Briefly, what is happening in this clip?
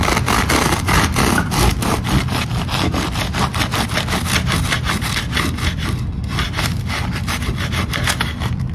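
A knife sawing back and forth through crusty baguette-style rolls on a wooden cutting board, in rapid scraping strokes with a few short pauses between cuts.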